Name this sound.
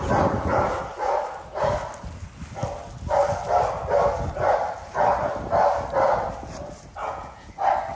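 dog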